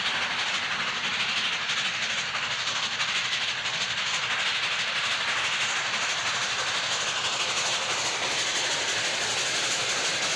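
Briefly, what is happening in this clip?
Southern Pacific 4449, a GS-4 4-8-4 steam locomotive, running past at speed: a steady, loud rush of exhaust steam and wheel-on-rail noise.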